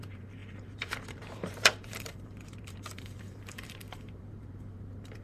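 Pages of a large hardcover picture book being turned and handled: a few short papery rustles and crackles, with one sharp tap about one and a half seconds in, over a steady low hum.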